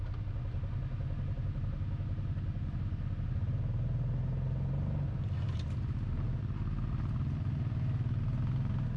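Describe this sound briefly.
Kawasaki Teryx side-by-side's V-twin engine running steadily as it crawls over a rocky trail, with scattered clattering from the machine jolting over rocks.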